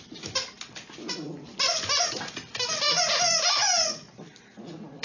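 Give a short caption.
Small dog playing with a cloth toy on a hardwood floor.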